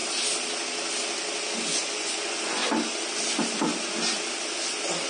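Steady hiss of background noise, with two or three short vocal sounds that fall in pitch about three to four seconds in.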